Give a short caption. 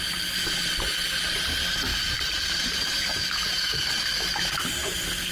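Small LEGO Technic electric motor and its gear train running steadily with a high whine, driving a walker robot's legs.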